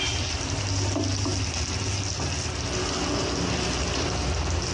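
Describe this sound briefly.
Hot caramel sizzling in a nonstick pan as a wooden spatula turns fried bread balls through it.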